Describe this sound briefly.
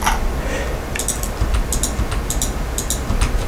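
Computer mouse clicking: a run of faint, quick clicks at an uneven pace, over a low steady hum.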